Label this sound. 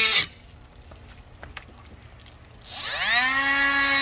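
cut-off tool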